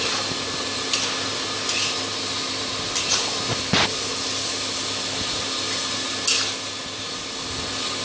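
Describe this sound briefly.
Metal spatula scraping and clinking against a wok as a stir-fry of eggplant and shrimp is lifted out onto a plate, a sharp clink now and then.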